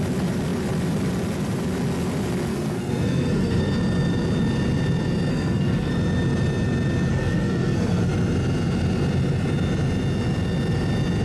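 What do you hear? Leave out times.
Rescue helicopter's turbine engines and rotor running steadily.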